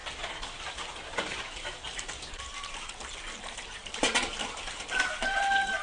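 Chickens calling in a farmyard, with a held call about four and a half seconds in, over scattered clicks and knocks.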